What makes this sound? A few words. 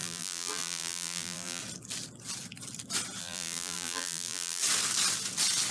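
packaging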